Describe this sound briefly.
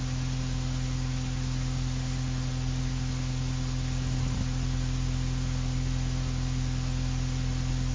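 Steady tape hiss with a constant electrical mains hum underneath and no speech: a blank stretch of a recorded tape playing.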